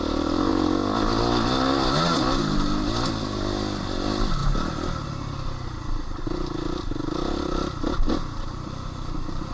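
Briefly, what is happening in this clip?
A 2016 Suzuki RM-Z250 motocross bike's single-cylinder four-stroke engine, heard from the rider's position, revving up and easing off again and again on a wooded dirt trail.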